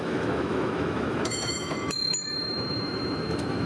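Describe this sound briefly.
San Francisco cable car running along its tracks with a steady rumble.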